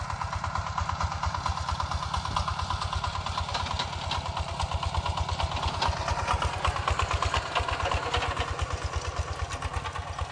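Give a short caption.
Single-cylinder engine of a two-wheel walking tractor running steadily under load as it pulls a rice seeder over tilled soil.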